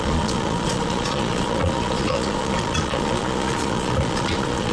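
Kittens eating from bowls on a wooden floor: irregular small clicks and smacks of chewing and lapping, with a louder click just over two seconds in.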